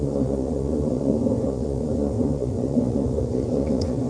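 Steady low background rumble with a couple of faint clicks about three and a half seconds in.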